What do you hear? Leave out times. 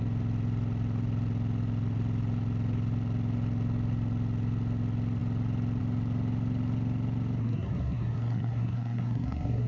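Honda CRF1000L Africa Twin's parallel-twin engine and exhaust running at a steady pitch, with only slight shifts in engine speed.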